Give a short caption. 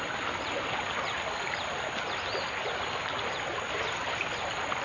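Steady rush of flowing river water under a constant high-pitched insect drone, with a few faint ticks.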